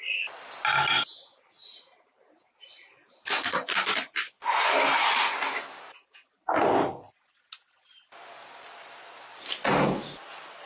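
A string of separate kitchen food-prep sounds: a wire whisk clicking against a glass bowl near the start, then clusters of clicks and taps and brief scraping and rustling noises, with a soft thump near the end.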